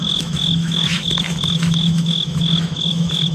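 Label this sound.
insects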